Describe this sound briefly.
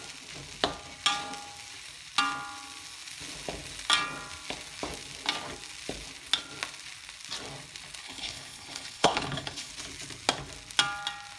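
Nasi goreng being stir-fried in a steel wok.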